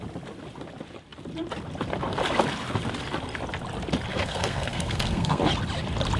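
Water splashing and sloshing around a sit-on-top kayak as a swimmer hauls himself out of the water and onto the deck. It grows louder about one and a half seconds in, with many short splashes.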